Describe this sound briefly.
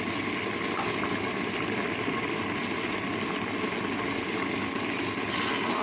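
Petha pieces bubbling in thick sugar syrup in a metal pan, a steady bubbling hiss.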